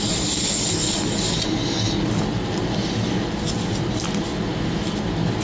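A paper packet of instant chicken broth seasoning being handled, rubbing and rustling, with a soft hiss for about a second and a half near the start and a few faint clicks after.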